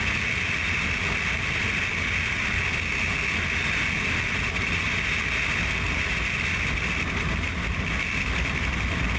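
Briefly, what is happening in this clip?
On-board sound of a motorcycle cruising at a steady speed: an even rush of wind and road noise over the engine's drone, with no revving or gear changes.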